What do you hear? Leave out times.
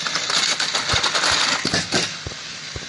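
Light plastic clicks and clatter with rustling, from toy trains and plastic track being handled. A few separate clicks come first.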